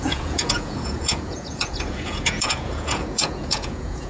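Irregular sharp metallic clicks and clinks of a spanner working the mounting bolts of a Komatsu PC200 excavator's starter motor, about ten in four seconds with no steady rhythm.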